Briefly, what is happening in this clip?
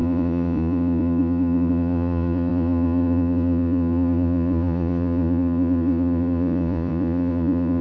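Airbus A320 jet engines heard from inside the cabin in flight: a loud, steady drone with a strong hum and a few fainter steady tones above it.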